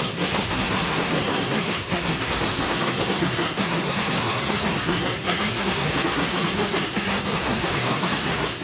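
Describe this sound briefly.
Railroad tank cars of an oil train rolling past close by. Steel wheels run on the rail in a steady, loud rush.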